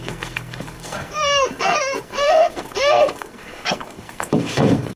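High-pitched whimpering cries, four or five short ones that rise and fall in pitch, followed near the end by one loud sudden sound, after which the sound cuts off abruptly.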